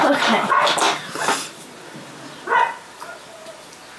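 Glass nail polish bottles clinking and rattling as they are handled, dying away about two seconds in. Near the three-second mark comes one short, high yelp.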